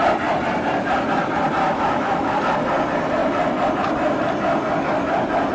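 Large-scale model train of Denver & Rio Grande Western passenger coaches rolling past on its track: a steady running noise with a faint, regular clicking.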